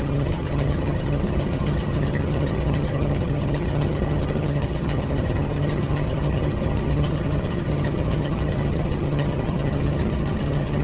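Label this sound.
locomotive engine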